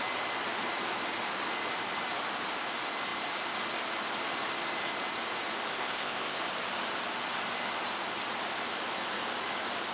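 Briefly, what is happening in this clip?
Steady, loud din of a tanker's engine-room machinery.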